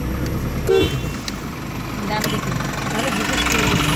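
Engine and road noise inside a moving car, with a vehicle horn sounding a long steady note from about two and a half seconds in.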